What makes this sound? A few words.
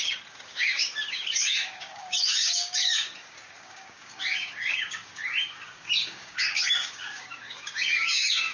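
birds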